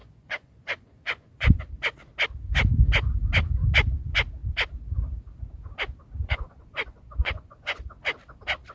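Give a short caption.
Chukar partridge calling.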